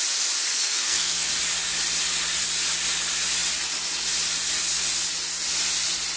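Compressed air hissing steadily from a flute-style air chuck blown into a cylindrical air filter element to clean the dust out of it, cutting off suddenly near the end. A steady low motor hum joins about a second in.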